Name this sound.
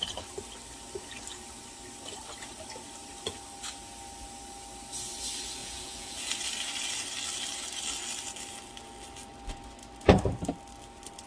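liquid pouring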